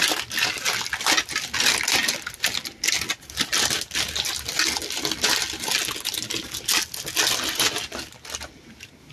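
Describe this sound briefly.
Clear plastic wrapping and a plastic packaging tray crinkling and rustling as they are handled, in irregular bursts.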